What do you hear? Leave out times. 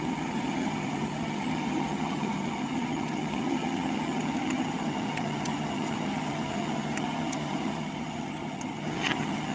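JCB 3DX backhoe loader's diesel engine running steadily under load as the rear arm digs into earth and bamboo roots, with a few short sharp clicks or knocks from the working backhoe.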